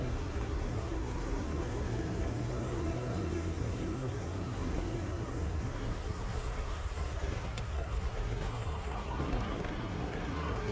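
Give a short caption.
Sodi RT8 kart's engine running at speed, heard from on board under heavy wind and road noise.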